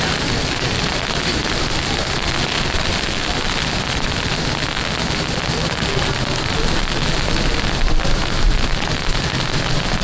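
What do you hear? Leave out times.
Heavy rain falling and splashing, a dense even hiss full of fine drop ticks.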